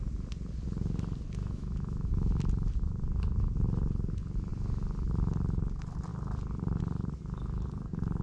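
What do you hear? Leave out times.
Black cat purring steadily while being stroked under the chin and on the head. A few brief rustles break in.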